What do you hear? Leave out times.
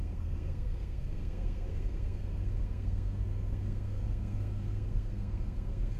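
Dodge Power Wagon's V8 engine running steadily as the truck creeps along a snow-covered track: a continuous low rumble picked up by a camera mounted on the side mirror.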